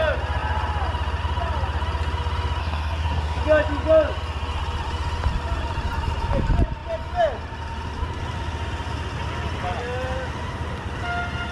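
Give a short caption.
Street ambience: a steady low engine rumble, as of a vehicle idling, under scattered distant voices.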